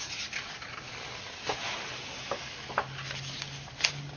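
Pages of a hardcover picture book turned by hand: paper rustling and sliding, with a few light taps and clicks as the book is handled.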